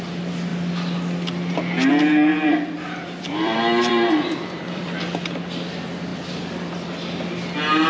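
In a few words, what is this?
cattle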